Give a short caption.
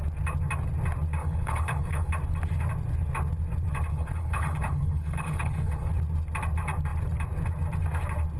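Pinzgauer off-road vehicle driving along a woodland track: a steady low engine drone with frequent knocks and rattles over the bumps.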